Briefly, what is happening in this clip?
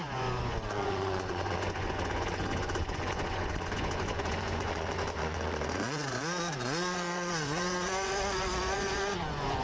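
Motocross bike engine recorded from a camera mounted on the bike, its revs rising and falling again and again as the rider works the throttle and shifts gears, with a couple of longer stretches held at steady revs.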